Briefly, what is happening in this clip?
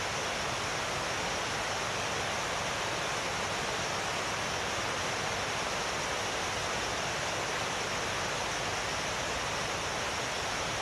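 Steady, even rushing noise like falling water, from the natural-draft cooling towers of a power station, where cooling water rains down inside the towers.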